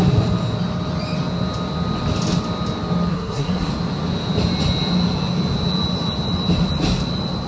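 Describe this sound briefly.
Seattle streetcar running, heard from on board.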